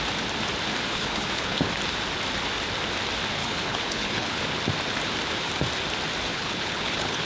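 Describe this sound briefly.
Steady rain, an even hiss with scattered drop-like ticks throughout.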